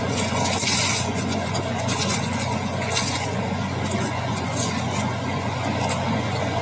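Paper and plastic wrapper around a bread roll crinkling now and then as it is handled, loudest about half a second in, over a steady low hum.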